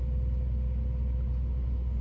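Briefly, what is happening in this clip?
A vehicle's engine and road noise heard inside the cab while cruising on a highway.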